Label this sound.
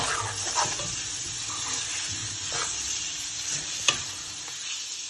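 frying pan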